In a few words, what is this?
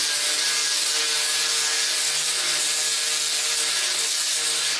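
grinder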